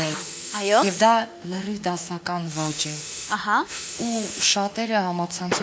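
Two short hisses of an aerosol spray, each about a second long, one near the start and one about three and a half seconds in, heard under talking voices: hairspray being applied to a hairstyle.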